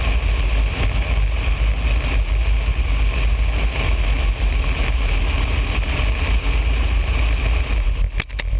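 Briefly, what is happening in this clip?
Steady drone of a Cessna 180 floatplane's six-cylinder piston engine and propeller, with a low hum and a hiss.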